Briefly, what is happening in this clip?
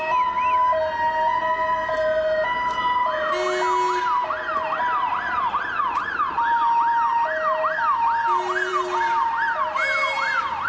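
Several sirens sounding at once: a fast yelping siren, a slower wailing one, and steady stepped notes.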